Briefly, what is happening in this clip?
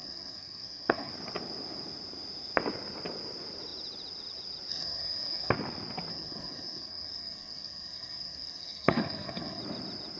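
Fireworks shells bursting one at a time.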